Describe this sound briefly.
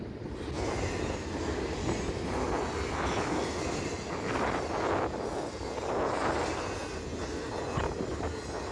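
BNSF double-stack intermodal train rolling past: a steady rumble of steel wheels on rail with the rattle and clatter of the container well cars, swelling now and then as cars go by.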